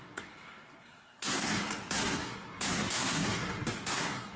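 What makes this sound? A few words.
firecracker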